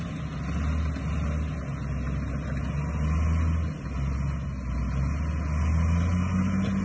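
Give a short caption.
Bulldozer's heavy diesel engine running loud and steady, its low hum dipping briefly several times.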